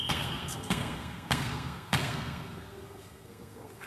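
Referee's whistle held on one long steady note that stops about a second in, the signal to serve. Then a volleyball is bounced three times on the hall floor, about 0.6 s apart, each thud echoing briefly.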